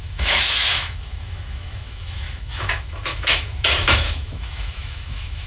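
Handling noise as things are moved about: a short swish about half a second in, then a quick run of knocks and clicks.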